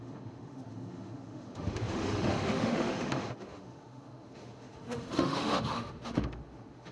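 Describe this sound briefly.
Steady low hum of a honeybee colony inside a Japanese beehive.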